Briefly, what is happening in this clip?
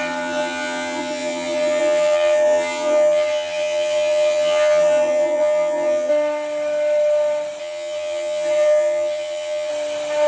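CNC router spindle whining at a steady pitch as its bit carves a groove into a wooden panel.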